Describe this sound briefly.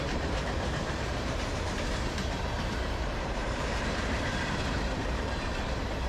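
Freight train rolling past close by: a steady, loud rumble and rattle of steel wheels on rail and of the passing freight cars.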